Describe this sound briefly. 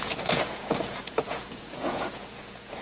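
A hand-held tool rubbed and pressed over paper glued onto a binder cover, smoothing the edges flat, giving faint, irregular scratchy strokes.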